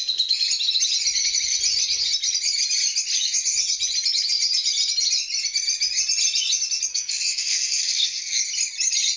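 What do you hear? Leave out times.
A large flock of rosy-faced lovebirds chattering and chirping nonstop, a dense high-pitched twittering.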